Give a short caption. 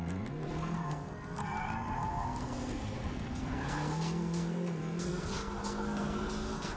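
Nissan 240SX S14's turbocharged SR20DET four-cylinder engine held high in the revs through a drift run, heard from inside the cabin, with tyre noise underneath.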